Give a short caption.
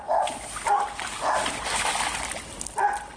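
A dog barking in quick runs of short barks, with brief pauses between the runs.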